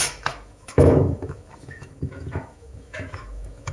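A rolling pin pressed and rolled over pastry laid across fluted metal tart tins, so the tin rims cut through the dough, with scattered light knocks and clatter of the metal tins. The loudest knock comes about a second in.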